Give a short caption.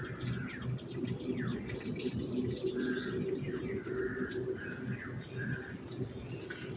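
Steady high-pitched insect chorus.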